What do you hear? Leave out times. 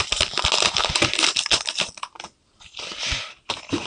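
Plastic packaging of Pokémon booster packs crinkling and tearing as the packs are unwrapped and opened by hand.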